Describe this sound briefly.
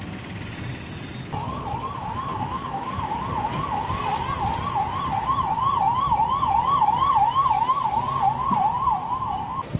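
Busy street traffic.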